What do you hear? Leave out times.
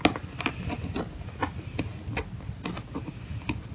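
Fingers picking and peeling packing tape off a cardboard shipping box.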